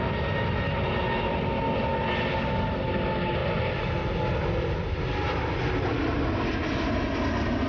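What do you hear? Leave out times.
Airbus A330-900neo's Rolls-Royce Trent 7000 turbofans at climb power as the jet climbs away after takeoff.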